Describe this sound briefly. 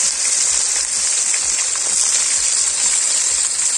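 Chunks of bone-in meat deep-frying in hot oil in a cast-iron kazan: a steady sizzle.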